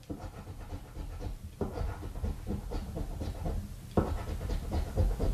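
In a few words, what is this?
scratch-off ticket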